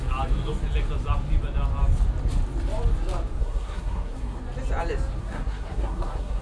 refrath, steinbreche, markplatz, stand fa flem
soundmap: köln/ nrw
mittags auf dem wochenmarkt - stand der familie flem
project: social ambiences/ listen to the people - in & outdoor nearfield recording